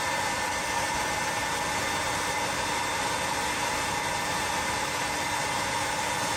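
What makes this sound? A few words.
hair dryer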